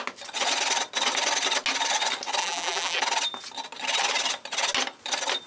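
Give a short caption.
Hand chisel paring the square tenon of an oak table stand: many short scraping strokes in irregular runs, some drawn out longer.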